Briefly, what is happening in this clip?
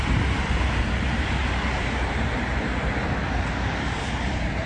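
City street ambience: a steady wash of traffic noise with a low rumble of wind on the microphone.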